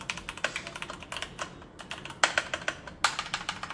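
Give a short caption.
Typing on a Leopold FC660M mechanical keyboard with tactile Cherry MX Brown switches and PBT doubleshot keycaps.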